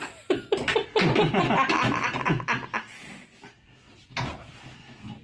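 Wordless, laughter-like vocal sounds from a person, with a few sharp clicks near the start. It then goes quiet apart from one short noisy burst about four seconds in.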